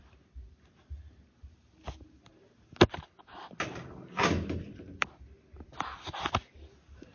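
Handling noise from a phone carried against a shirt: fabric rubbing over the microphone, with a few knocks and clicks, the sharpest about three seconds in.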